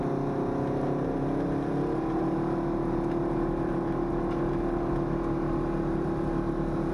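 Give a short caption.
Side-by-side UTV's 1000 cc parallel-twin engine running under way at a steady cruise, heard from on board.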